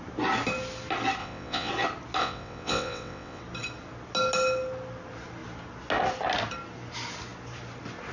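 Kitchen knife knocking and scraping on a wooden cutting board and a glass bowl as chopped cilantro is scraped off and limes are halved. The sounds are a series of sharp clinks and knocks, some with a short ring, and the loudest come about four seconds in.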